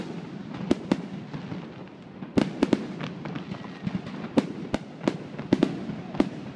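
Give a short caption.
Fireworks display: aerial shells bursting overhead in an irregular run of about twenty sharp bangs, sometimes two in quick succession, over continuous crackling.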